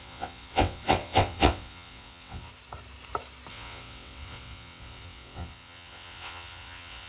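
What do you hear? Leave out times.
Diced vegetables sizzling in a nonstick pan while a wooden spoon stirs and scrapes them, with scattered sharp knocks against the pan.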